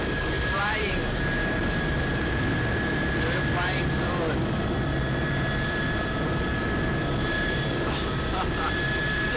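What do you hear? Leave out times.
Turbine engine and rotor of a tour helicopter running steadily, heard from inside the cabin: a steady high whine over loud low noise. Voices break in now and then.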